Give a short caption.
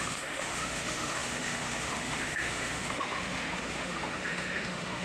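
Steady trickling and splashing of water in an aquarium, over a low steady hum.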